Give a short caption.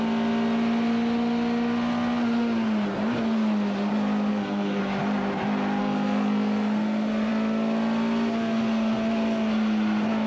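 Honda S2000 race car's F22C four-cylinder engine heard from inside the cabin.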